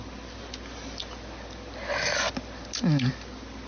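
A metal ladle clicking against a plastic soup container, with a brief slosh of broth being scooped about two seconds in.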